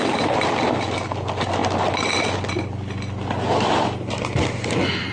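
Dry Pop-Tarts cereal pieces poured from the box, rattling and clinking into a ceramic bowl. The pouring tapers off after about three seconds, and a single sharp knock follows about four and a half seconds in.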